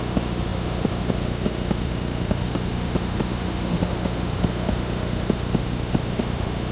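Camcorder recording noise: a steady low hum and hiss with a faint high whine, and faint, irregular little ticks scattered throughout.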